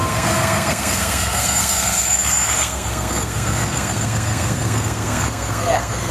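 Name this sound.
freight train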